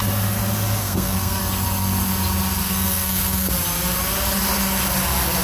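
Autel Evo drone's propellers buzzing with a steady hum over a hiss as the drone descends to land.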